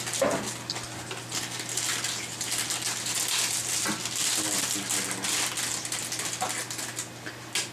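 Eyeglasses clicking and rattling against one another as a pile of them is picked through and handled, a quick, irregular run of light clicks, with a few brief murmured voices.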